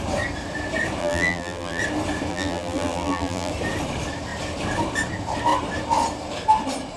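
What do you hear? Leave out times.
Class 66 diesel locomotive.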